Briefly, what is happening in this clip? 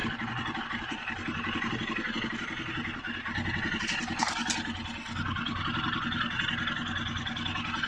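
Royal Enfield Himalayan's 411 cc single-cylinder engine, just started, running steadily at idle with its oil drained and the filter cover off, run briefly to push the remaining oil out of the pipes and pump.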